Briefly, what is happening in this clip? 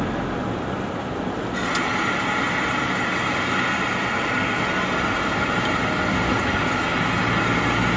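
Car interior noise while driving: a steady low engine hum under road and tyre noise.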